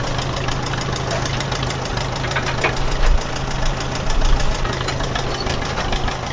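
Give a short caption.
Ferguson TVO 20 tractor's four-cylinder engine idling with an even, rapid pulse, running on kerosene.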